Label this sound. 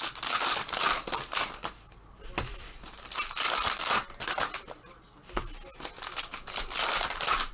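card pack wrapper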